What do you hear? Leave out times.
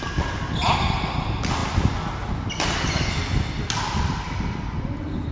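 Badminton rally.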